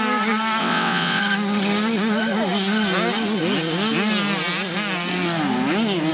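Motocross dirt bike engines revving hard through corners, the pitch rising and falling with the throttle. The sound drops out abruptly for an instant near the end.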